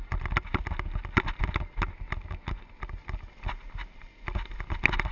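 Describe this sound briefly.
Mountain bike rattling over a rough dirt trail, heard from the handlebars: a constant irregular clatter of knocks and jolts from the frame, chain and tyres over a low rumble.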